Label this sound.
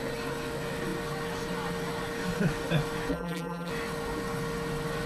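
television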